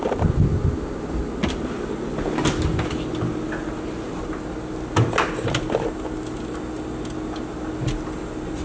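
Kitchen wall cabinet doors being opened and closed by hand: scattered light knocks and clicks, the loudest pair about five seconds in, over a steady low hum.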